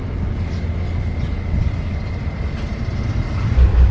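Ferry boat's engine running with a steady low rumble. Near the end a louder low throb sets in, pulsing about four times a second.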